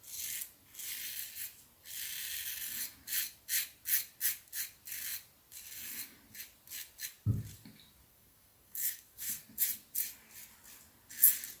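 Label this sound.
safety razor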